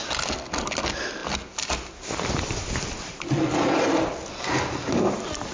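Pebbles and a concrete block knocking, scraping and rattling against each other and a plastic tub as they are set in place by hand: an irregular run of clicks and knocks.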